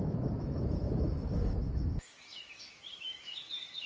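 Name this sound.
rumble, birds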